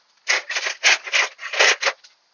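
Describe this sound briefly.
Short scraping and rubbing noises as a hanging 2JZ engine, with its transmission attached, is pushed and settled onto sawhorses.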